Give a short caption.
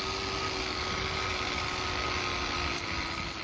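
Angle grinder raking old mortar out of the joints of a brick wall, the disc grinding steadily through the joint.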